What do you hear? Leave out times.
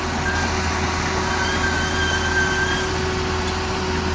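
Heavy construction machine's engine running steadily at a constant low, humming idle.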